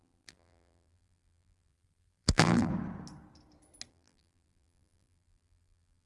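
A single 9mm pistol shot from a Girsan MC9 Match, about two seconds in, its report echoing and dying away over about a second and a half in an indoor shooting lane. A light click follows about a second and a half later.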